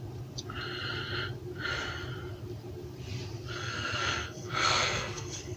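Several breaths close to the microphone, each a short hiss, over a steady low hum inside a car's cabin.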